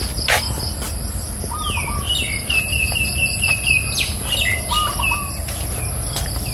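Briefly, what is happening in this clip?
Rural outdoor ambience.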